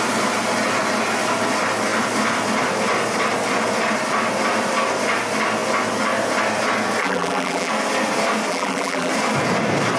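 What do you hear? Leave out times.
Micro-spray cooling rig hissing steadily as it sprays onto a large steel cylinder that is giving off steam, with a fast, even pulsing running through the hiss.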